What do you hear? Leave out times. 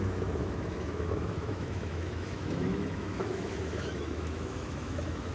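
A motor vehicle passes close by.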